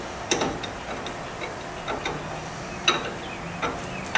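Scattered light clicks and knocks, about six in four seconds, from hands handling parts at the rear of a motorcycle.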